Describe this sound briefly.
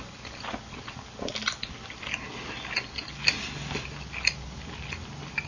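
A person chewing a mouthful of Wendy's Baconator bacon cheeseburger close to the microphone: faint, irregular soft clicks and wet smacks of the mouth.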